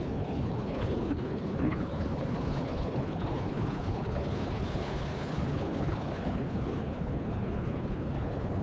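Loud, steady rush of a Citywave machine-made standing wave: pumped water pouring down the pool's ramp and churning into whitewater close around the rider, with wind buffeting the microphone.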